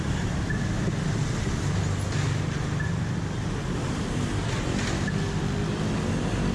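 Street traffic: vehicle engines running with a steady low rumble, with two brief hisses about two and four and a half seconds in.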